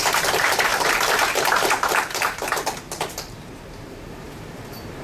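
Small audience clapping: a thin scattering of hand claps that dies away about three and a half seconds in, leaving quiet room tone.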